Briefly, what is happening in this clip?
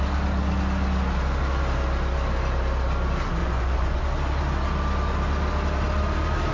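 Universal 650 tractor's diesel engine running steadily under load while pulling a disc harrow, heard from inside the cab.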